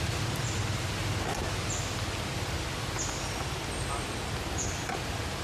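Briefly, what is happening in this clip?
Outdoor ambience.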